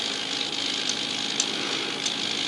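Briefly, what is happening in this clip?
Cheap Turnigy hobby servos slowly throwing model railway points.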